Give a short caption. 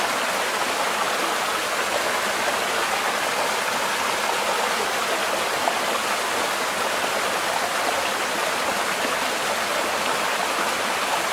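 Small woodland stream splashing steadily down a little cascade over rocks.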